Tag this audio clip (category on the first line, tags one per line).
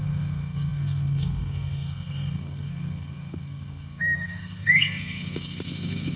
Sound effects > Animals
gamefowl
gamebird
field-recording
fowl
quail
bird
bobwhite